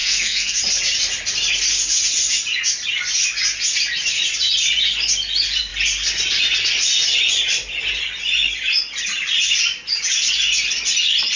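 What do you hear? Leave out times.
Budgerigars chattering continuously in their breeding cages, a dense unbroken stream of high chirps and chatter.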